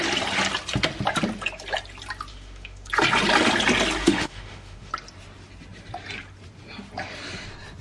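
Water splashing and pouring in a kitchen sink while a golden retriever puppy is washed, in uneven bursts; the loudest comes about three and a half seconds in and stops abruptly, followed by quieter splashing.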